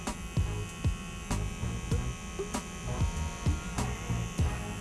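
Wahl Detailer T-blade trimmer buzzing steadily as it edges the back neckline. A low, quickly falling thump repeats roughly twice a second beneath it.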